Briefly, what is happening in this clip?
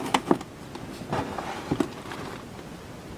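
Handling noise.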